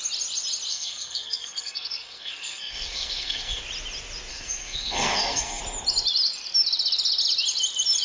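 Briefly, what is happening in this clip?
Songbirds chirping and trilling in quick repeated phrases.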